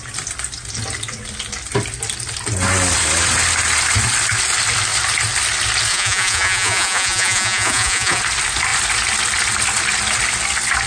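Papaya leaves frying in hot oil in a wok. A light sizzle jumps suddenly to a loud, steady frying hiss about two and a half seconds in, as a batch of leaves goes into the oil, with small clicks scattered through it.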